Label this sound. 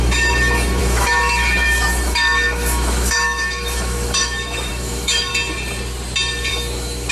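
locomotive bell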